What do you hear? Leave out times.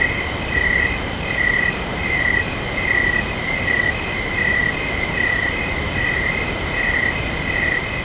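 Crickets chirping at dusk.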